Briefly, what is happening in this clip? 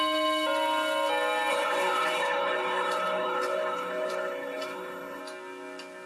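ODO 36 Art Deco carillon wall clock playing its quarter-hour chime on eight hammers.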